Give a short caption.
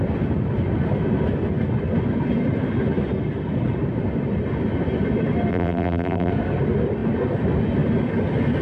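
A passenger train of LHB coaches rolling past at speed: a steady loud rumble with the rhythmic clack of the wheels over the rail joints.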